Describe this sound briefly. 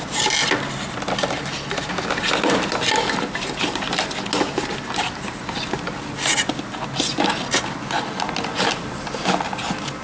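Scattered small metallic clicks and clinks as screws, nuts and wire terminals are handled and fitted on an electric water heater's flange heating element and thermal cutout.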